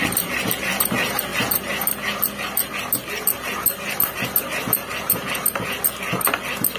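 A steel spoon stirring thick gram-flour batter in a plastic bowl: rhythmic scraping and squelching strokes, about three a second.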